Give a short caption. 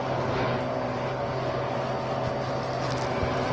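Bissell PowerLifter vacuum cleaner running steadily through its bare hose wand, a constant motor drone with rushing suction air. A few faint sharp ticks of grit being sucked into the hose.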